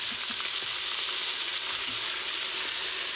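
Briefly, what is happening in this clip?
Ground beef patties frying in hot oil in an Instant Pot's stainless steel inner pot.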